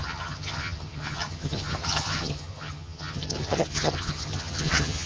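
A few domestic ducks on the water, giving faint, short, scattered calls.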